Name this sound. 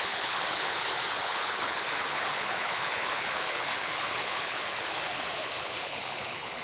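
fountain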